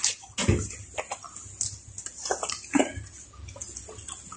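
Close, wet eating sounds: chewing, lip smacks and finger-licking, as a series of short sharp clicks, with a couple of brief low murmurs.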